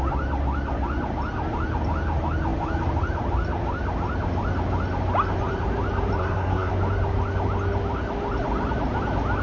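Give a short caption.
Emergency siren sounding a fast, repeating yelp. At times a slower siren wails up and down beneath it. Motorcycle engine and road rumble run underneath.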